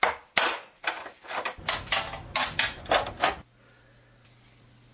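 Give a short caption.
A run of about a dozen sharp knocks and taps on metal, irregularly spaced and some ringing briefly, from work on an electrical sub panel.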